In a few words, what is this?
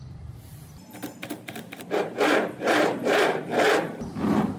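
wooden wheels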